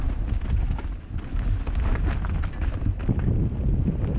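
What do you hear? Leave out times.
Wind buffeting a helmet-mounted camera's microphone as a mountain bike rolls fast down a dirt trail, with the bike rattling and clicking over stones and roots.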